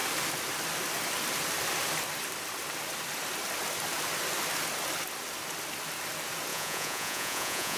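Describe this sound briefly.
Steady rushing of a rocky forest stream, a continuous hiss of running water that steps up and down in level a few times.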